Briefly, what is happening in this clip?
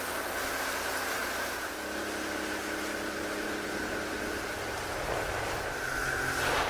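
A boat motor running steadily under water and wind noise.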